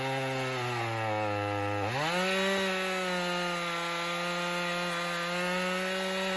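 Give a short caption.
Chainsaw cutting through a large log at full throttle, its pitch dipping and recovering as the chain bogs in the wood.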